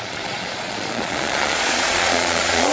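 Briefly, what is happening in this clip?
Jeep Wrangler engine revving hard as its tyres spin through icy ford water and snow, with the hiss of spray building steadily.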